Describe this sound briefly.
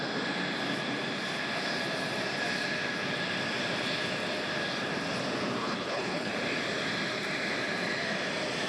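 Mitsubishi F-2 fighter's single F110 turbofan running at taxi power: a steady jet rush with a high turbine whine.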